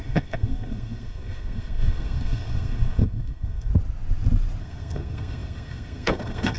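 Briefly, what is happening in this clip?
A steady low rumble on the in-car microphone, with sharp clicks and knocks from the seat-belt harness being handled and adjusted.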